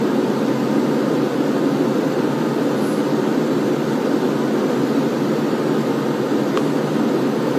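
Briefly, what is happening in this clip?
Steady, unchanging room hum with no speech, like an air conditioner or fan running, with a couple of faint clicks.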